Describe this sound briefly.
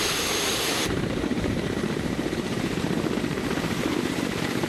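Kamov Ka-52 attack helicopter running with its coaxial rotors turning.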